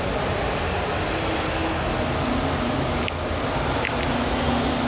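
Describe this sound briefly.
Steady low rumble and hiss of background noise, broken by a handful of sharp clicks.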